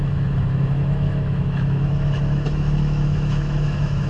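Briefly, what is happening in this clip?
ATV engine running steadily at an even pitch while riding, with rumble and rushing noise around it.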